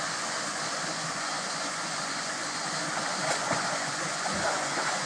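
Steady rush of a small waterfall spilling into a rock pool, with light splashing from a swimmer's strokes in the second half.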